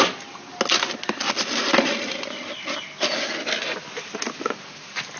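A dog nosing and pawing at a clear plastic tub: plastic knocking and scraping on concrete, with scattered clicks and rustling. There is a sharp knock about a third of half a second in and another about one and a half seconds in.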